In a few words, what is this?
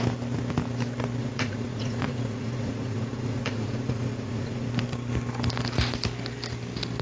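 clicks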